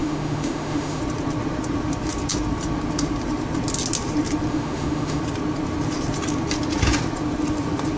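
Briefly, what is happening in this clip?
Thin origami paper being folded and pinched by hand: faint scattered crinkles and rustles.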